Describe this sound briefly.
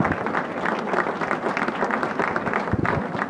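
Audience applauding: dense, steady clapping from many hands.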